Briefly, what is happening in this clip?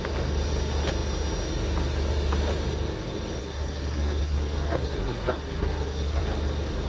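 A hand stirring a grainy feed mix of rice and sawdust in a plastic basin, a rustling scrape with scattered light clicks of grains.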